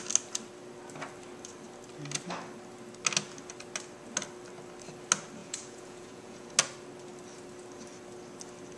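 Light, irregular clicks and ticks from a small screwdriver and screws against a Dell Inspiron 1501 laptop's keyboard and frame, with pauses between, as the new keyboard is screwed down.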